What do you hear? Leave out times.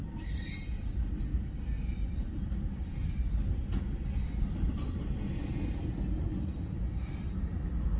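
Double-stack container freight cars rolling steadily past a grade crossing: a continuous low rumble of steel wheels on the rails.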